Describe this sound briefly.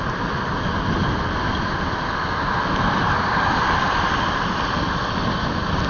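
Motorcycle riding in the rain: a steady rush of wind on the microphone and wet-road spray, with small ticks of raindrops hitting the microphone.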